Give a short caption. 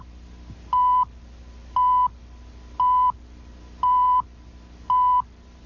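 Countdown beeps on a commercial's videotape leader.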